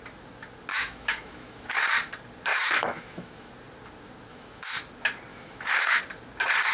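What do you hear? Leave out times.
A series of short, sharp metallic clacks, some in quick pairs, from a Kalashnikov-pattern rifle's action being worked by hand.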